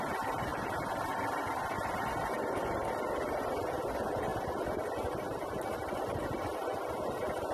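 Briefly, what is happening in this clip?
Engine of a moving two-wheeler running steadily, with wind and road noise heard from the rider's seat.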